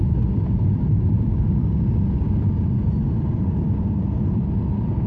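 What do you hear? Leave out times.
Cabin noise of a Boeing 737-800 with CFM56 engines, heard from inside.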